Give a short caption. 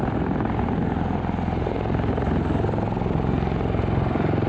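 Bell Boeing MV-22B Osprey tiltrotor flying overhead in helicopter mode, nacelles tilted up for landing: a deep beat from its two large proprotors over the hum of its two turboshaft engines, steady and loud.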